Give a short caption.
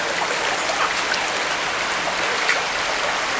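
Seawater washing over sand and among beach rocks: a steady even hiss with scattered faint ticks.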